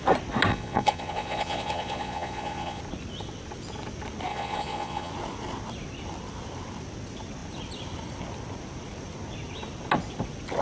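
Fishing reel being worked on a cast and retrieve: a few sharp clicks about half a second to a second in, faint stretches of reel whir, then another sharp click and a quick run of clicks near the end, over quiet outdoor background.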